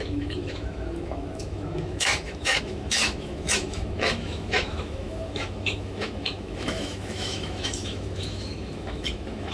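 Close-up chewing and crunching of food, with a run of about six sharp crunches roughly half a second apart starting about two and a half seconds in, then softer chewing, over a low steady hum.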